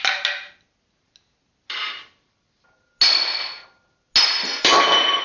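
Hammer blows on an Allis-Chalmers WD45 tractor's steel front axle, driving out a steering spindle. About seven sharp metallic strikes at uneven spacing, several ringing on briefly, the loudest in the second half.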